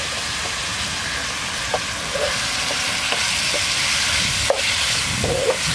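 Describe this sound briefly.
Beef and sliced ginger sizzling in a frying pan, with a spatula scraping and tapping against the pan as it is stirred.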